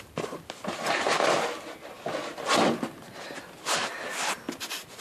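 Handling noise: a few separate knocks and rustles as objects are put down and moved close to the microphone.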